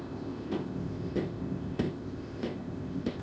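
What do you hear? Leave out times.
A motor engine running steadily.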